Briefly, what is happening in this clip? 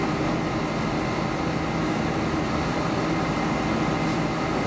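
Boeing 747-400 turbofan engines at climb power just after takeoff, heard inside the cabin over the wing: a steady, loud engine noise with several steady humming tones running through it.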